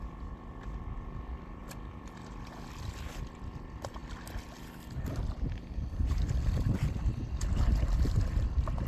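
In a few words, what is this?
wind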